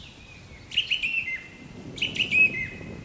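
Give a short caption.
Small songbirds chirping and singing.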